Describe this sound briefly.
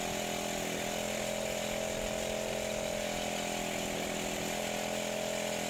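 Excavator-mounted rock drill rig drilling a hole in the ground, running loud and steady throughout, with air blowing dust out of the hole.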